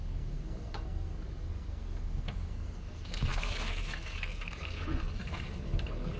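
Water splashing and trickling as a thawed feeder rat is lifted by the tail out of a bowl of water, strongest from about two and a half seconds in for a couple of seconds, over a steady low hum.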